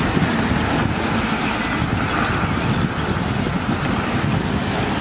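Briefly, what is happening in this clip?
Steady low rumble of nearby traffic and wind on the microphone, with faint high-pitched squeals and chirps from a huge flock of birds wheeling overhead.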